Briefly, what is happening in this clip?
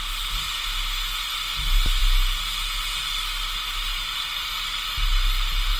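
Miniature 7¼-inch gauge steam locomotive standing with steam hissing steadily, with a few brief low rumbles underneath.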